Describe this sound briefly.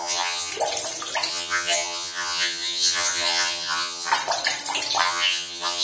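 Running water splashing and trickling steadily, like a babbling stream.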